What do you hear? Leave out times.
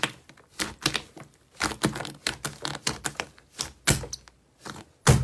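Hands working slime.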